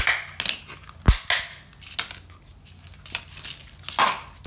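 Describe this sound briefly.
Sharp cracks and snaps of a TV antenna booster's black plastic case being broken apart.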